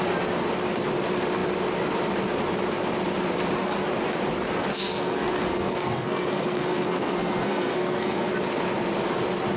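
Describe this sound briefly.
Steady drone of a passenger ferry under way, heard inside its cabin.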